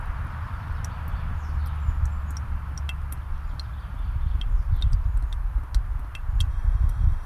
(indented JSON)
{
  "title": "Grahvi, Paasiku, Harju maakond, Estonia - Birch Sap",
  "date": "2020-04-04 20:16:00",
  "description": "Birch sap drips into the bottle and the birds sing.",
  "latitude": "59.36",
  "longitude": "25.32",
  "altitude": "55",
  "timezone": "Europe/Tallinn"
}